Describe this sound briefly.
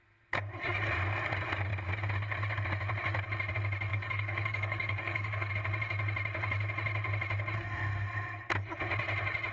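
A 1450 hp supercharged alcohol engine in a drag boat running at low speed.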